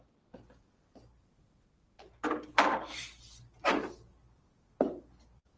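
A series of about seven sharp knocks or taps at uneven intervals, starting about two and a half seconds in, each with a short decay.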